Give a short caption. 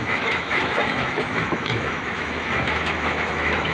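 A herd of pigs and piglets feeding and rooting: a dense run of small clicks and knocks over a steady hiss.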